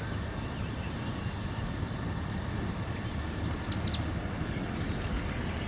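Low, steady outdoor background rumble with a few faint, high chirps of small birds about four seconds in and again near the end; a black francolin's loud call breaks in at the very end.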